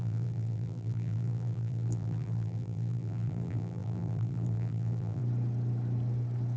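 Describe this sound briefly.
Steady low hum of a small pond water pump, with water bubbling lightly over it.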